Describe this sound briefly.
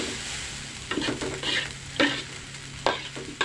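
Metal spatula scraping and clanking against a large aluminium wok as fried rice is stirred, over the steady sizzle of the rice frying. The strokes come thick and fast.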